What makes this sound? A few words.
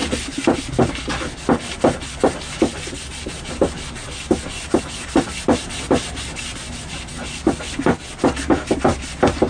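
cloth rubbing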